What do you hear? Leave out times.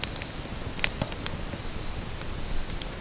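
Small twig campfire crackling.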